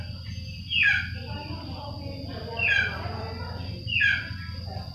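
A kitten mewing: four short, high-pitched calls, each falling in pitch, about one to two seconds apart.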